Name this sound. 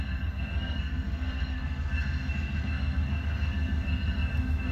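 freight train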